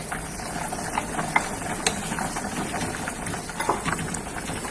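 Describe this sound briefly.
Pot of mung bean soup bubbling at a boil, with scattered small ticks and knocks as a wooden spoon stirs leafy greens into it.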